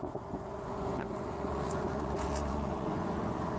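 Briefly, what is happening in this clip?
Car interior noise while driving.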